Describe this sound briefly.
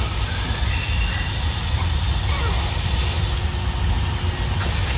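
Insects droning steadily and high-pitched.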